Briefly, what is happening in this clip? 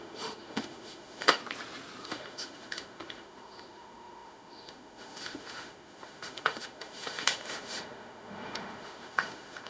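A sheet of paper being folded and creased by hand on a wooden table: scattered short crinkles, rustles and taps.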